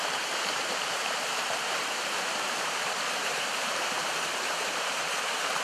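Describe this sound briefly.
Shallow creek running over stones and roots: a steady, unbroken rush of water.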